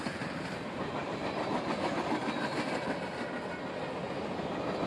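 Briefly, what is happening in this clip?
CSX manifest freight train's tank cars and covered hoppers rolling past close by: a steady rumble and clatter of steel wheels on the rails, rising and falling slightly as the cars go by.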